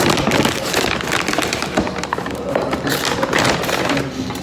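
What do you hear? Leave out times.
Paper wrapping crinkling and rustling as it is unfolded and pulled off a small box, with many small crackles.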